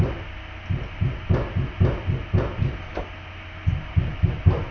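A dozen or so dull, irregular thumps with a few light clicks from a computer keyboard and mouse being worked at a desk, over a steady electrical hum.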